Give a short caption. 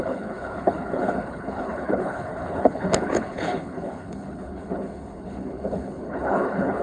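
Electric commuter train running at speed, heard from inside the front car: a steady rumble of wheels on rails with scattered clicks and knocks.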